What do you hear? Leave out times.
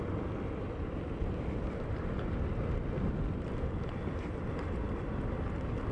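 A 160 cc motorcycle being ridden along a dirt road: its engine runs steadily under a constant rush of wind and tyre noise.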